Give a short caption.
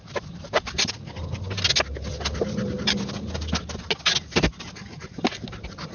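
Irregular small clicks, taps and knocks of hand tools and chainsaw parts being handled on a metal workbench while the hex-socket bolts of a chainsaw's handle and starter housing are unscrewed.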